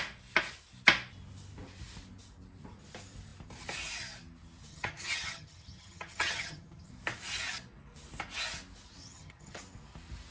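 Kitchen knife cutting on a wooden cutting board: three sharp knocks of the blade on the board in the first second or so as mushrooms are sliced, then irregular scraping strokes, about one a second, as the knife slices through tomatoes.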